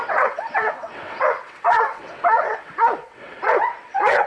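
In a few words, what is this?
dog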